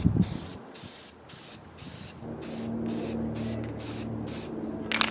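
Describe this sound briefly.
Aerosol spray paint can spraying in dozens of short hissing bursts, with three longer sprays, as a coat of paint goes onto a radio cabinet.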